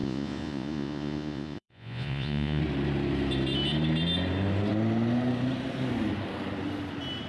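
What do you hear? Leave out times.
A Nissan GT-R's twin-turbo V6 accelerates away, its pitch climbing and dropping through gear changes.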